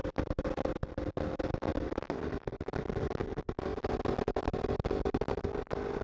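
Heavy wind blast on the microphone of a motorcycle at highway speed, choppy and buffeting, over the steady hum of the sport bike's engine.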